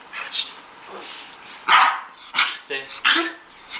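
A small dog gives a sharp, loud bark about two seconds in, excited while being held in a stay before its food.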